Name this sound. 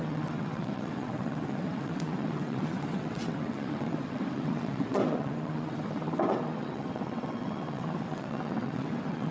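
lumber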